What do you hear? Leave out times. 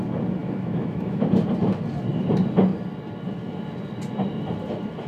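Super Hitachi limited express electric train heard from inside the carriage: a steady rumble with irregular clicks and knocks as the wheels run over rail joints and points, a few knocks louder than the rest.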